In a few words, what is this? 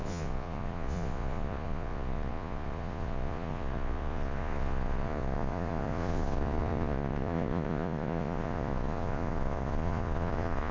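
truck engine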